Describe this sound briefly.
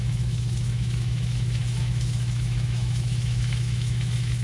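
Buttered buns sizzling as they toast in a hot nonstick frying pan, over a steady low hum.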